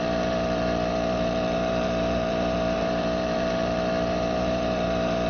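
Portable 12-volt tire inflator (Tacklife M1) running steadily as it pumps air into a flat car tire through a hose screwed onto the valve.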